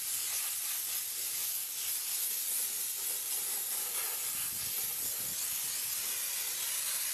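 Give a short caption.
Steam car-wash wand jetting steam in a steady, loud hiss.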